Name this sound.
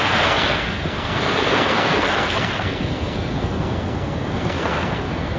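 water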